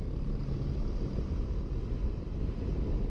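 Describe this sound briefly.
Steady rumble of road and wind noise from a moving car in traffic.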